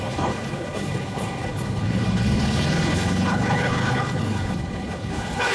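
Heavy city street traffic. A large vehicle's engine drones low through the middle, swelling and then fading. A car horn sounds faintly around three and a half seconds in, and a louder, short car horn honk comes near the end.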